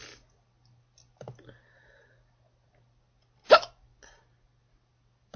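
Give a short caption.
A girl's hiccups: sharp, sudden gulps.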